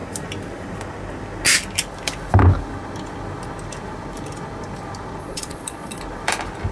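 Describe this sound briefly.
Scattered sharp clicks and taps of pliers and small metal parts handling a diecast toy car.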